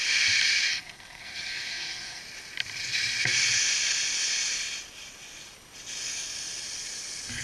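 Snowboard edges scraping over groomed hard-packed snow through a series of carved turns: a hiss that swells and fades with each turn, with a sharp click about three seconds in.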